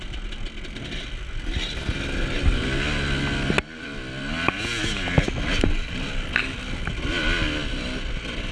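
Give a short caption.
Off-road dirt bike engine revving up and down under throttle, its pitch rising and falling again and again.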